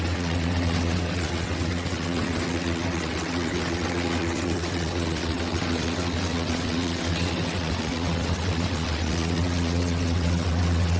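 A machine motor running steadily: a constant low hum with a few steady higher tones over a broad rushing noise.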